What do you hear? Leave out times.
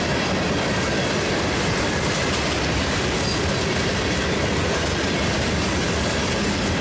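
Freight train cars rolling past close by: a steady, loud rumble of steel wheels on rail, with clickety-clack over the rail joints.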